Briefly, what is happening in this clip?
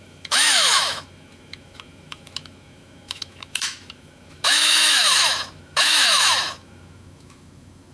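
Black+Decker BDCD8 8-volt cordless drill/driver with a screwdriver bit, run free in four short bursts; each spins up in pitch and winds down again.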